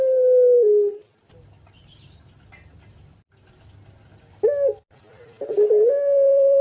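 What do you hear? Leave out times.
Caged puter (Barbary dove) giving its long-drawn coo.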